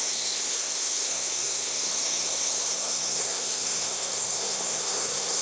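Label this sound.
milling machine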